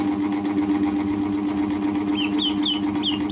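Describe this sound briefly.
Ducklings peeping.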